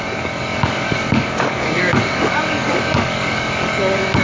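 A series of sharp knocks at uneven intervals, about seven in four and a half seconds, over a steady background hum.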